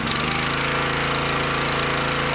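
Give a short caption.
Small gas engine of a pressure washer catching at once on a pull of the starter cord and running steadily. Its note changes several times as the spray wand's trigger is squeezed and released, with the rebuilt unloader valve now seeming to let off the pressure as it should.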